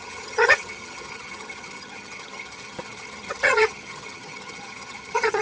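Metal lathe running steadily while a spring-loaded two-wheel straddle knurling tool rolls a fine knurl into a mild steel bar, with a steady hum underneath. Three brief louder sounds stand out, about half a second in, near the middle and near the end.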